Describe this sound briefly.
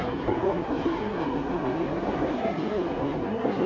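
Tokyo Metro 07-series electric commuter train departing and gathering speed close by, a steady rumble of cars rolling past with wheels clacking over the rail joints.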